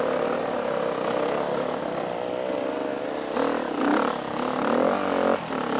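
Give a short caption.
KTM 350 EXC four-stroke single-cylinder dirt bike engine revving as the bike pulls away and rides along a trail.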